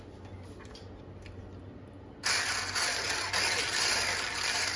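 Hand-held electric whisk switched on about two and a half seconds in, its motor whirring loudly and steadily as it beats pancake batter in a plastic bowl. Before that only a low steady hum.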